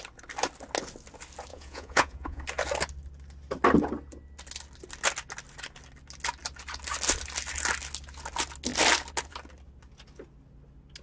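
Crinkling and tearing of wrapping as a trading-card box and its foil pack are opened, with scattered clicks and rustles from handling the box. The loudest stretch of tearing comes in the second half and quiets near the end.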